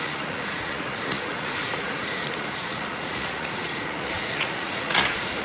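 Steady rushing noise, with a brief crackle of the vinyl wrap film being handled about four and a half seconds in.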